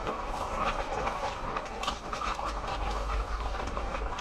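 Pot of spicy fish stew boiling: a steady crackle of many small bursting bubbles over a low steady hum.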